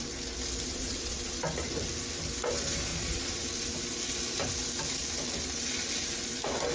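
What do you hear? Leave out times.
Ramen noodles and mixed vegetables sizzling in a stainless steel frying pan as they are stir-fried, with the utensil clicking and scraping against the pan now and then.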